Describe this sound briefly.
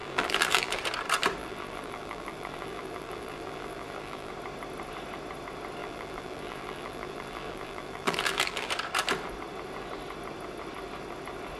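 Slide projector running, its cooling fan humming steadily.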